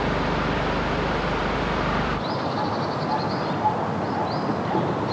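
Outdoor ambience: a steady noisy hum with a low drone that cuts off abruptly about two and a half seconds in, leaving quieter open air with small birds chirping in short high calls.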